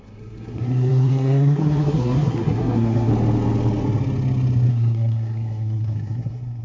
Sound effects > Animals
Cave Monster Deep Growl
Processed growls were made from an elephant growl.
Creature, Snarl, Fantasy, Monster, Animal, Cave, Scary, Deep, Roar, Growl